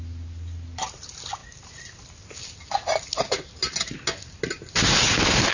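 A low steady hum that stops about half a second in, then scattered light clicks and ticks. Near the end, loud rustling of hammock quilt fabric handled right against the microphone.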